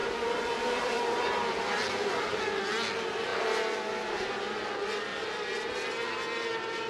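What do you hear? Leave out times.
Several micro sprint cars with 600cc multi-cylinder motorcycle engines racing on a dirt oval. Their high-revving engine notes overlap, rising and falling in pitch as the cars lap.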